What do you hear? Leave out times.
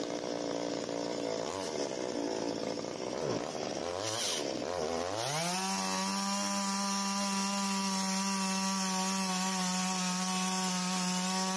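Ryobi 50cc two-stroke petrol chainsaw idling just after a cold start, with brief revs up and back down.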